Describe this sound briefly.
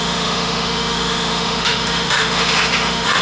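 Scissors trimming a sheet of heat-transfer vinyl: short, sharp snips coming irregularly, about nine of them, over a steady low hum.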